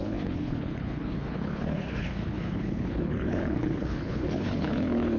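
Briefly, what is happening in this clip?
Motocross dirt bike engine riding a track, its revs rising and falling repeatedly with the throttle through corners and straights.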